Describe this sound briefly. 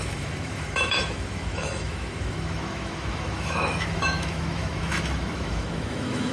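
A rusty metal gear and a round metal disc blank clinking against each other and a steel block as they are handled and set down.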